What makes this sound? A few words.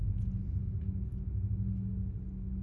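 hum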